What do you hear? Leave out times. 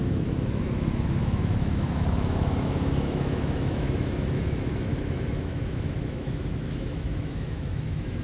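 Outdoor background noise: a steady low rumble under a high, rapidly pulsing buzz that stops and starts a few times.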